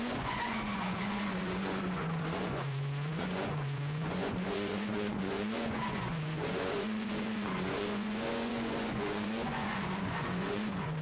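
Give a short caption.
Drift car's engine revving up and down over and over as the car slides through linked corners, with steady tyre noise from the sliding tyres, heard from inside the cabin.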